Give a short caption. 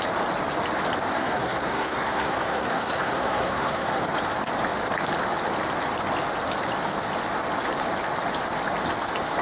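Steady rain falling into a muddy puddle and onto wet soil and leaves: an even patter with many small, sharp drop ticks scattered through it.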